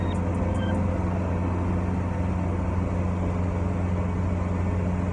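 Kubota Dynamax Rebel ER-470 combine harvester running steadily, heard from inside its cab as a constant low engine drone.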